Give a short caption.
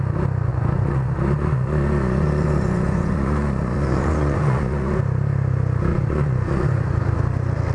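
Rusi Mojo 200 motorcycle engine running steadily under way, heard from the rider's seat with wind noise over the microphone.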